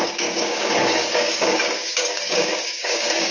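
Slotted metal spatula scraping and stirring sliced bitter gourd and onions in a metal kadhai, with a steady sizzle of frying in oil underneath. The scrapes come about twice a second.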